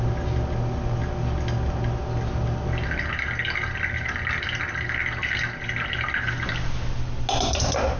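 Hot water poured in a thin stream from a gooseneck kettle onto coffee grounds in a paper filter dripper, a soft trickle that is clearest in the middle. About seven and a half seconds in, louder knocks and rattles as the glass coffee server is handled on the stainless steel counter.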